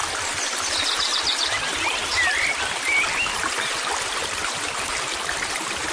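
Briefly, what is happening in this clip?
Flowing stream water, a steady rushing.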